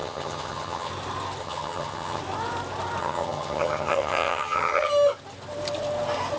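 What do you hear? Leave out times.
A flock of broiler breeder chickens clucking and calling over one another, over a steady low hum.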